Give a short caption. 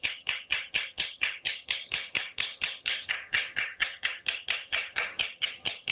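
Rhythmic hand claps and slaps of a barber's head massage.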